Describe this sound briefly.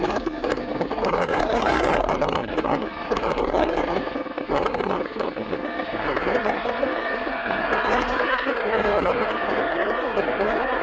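Jet airliner's engines running on the landing rollout, mixed with heavy wind buffeting on the microphone.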